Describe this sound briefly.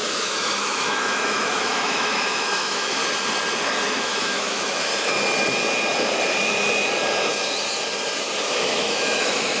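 Corded electric leaf blower running flat out with a steady rushing whine, blasting leaves and grit out of a car engine bay.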